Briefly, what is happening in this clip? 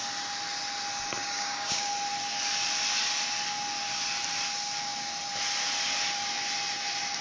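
Zelmer type 338.0 canister vacuum cleaner running steadily, its motor brushes freshly bedded in: a constant high motor whine over the rush of air. The airflow noise swells and eases a few times.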